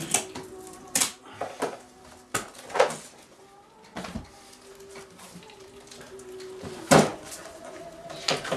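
Books and loose paper being handled at a table: pages turned, sheets shuffled, and books set down with sharp knocks and short rustles every second or so. The loudest knock comes about six and a half seconds in.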